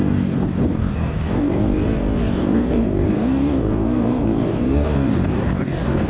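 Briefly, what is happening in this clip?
250 cc four-stroke motocross bike engine running loud under throttle while ridden, its pitch rising and falling again and again as the rider opens and closes the throttle.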